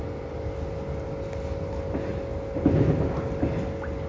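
Koi pond pump and filter running: a steady low rumble with a constant mechanical hum, and a short louder sound about three seconds in.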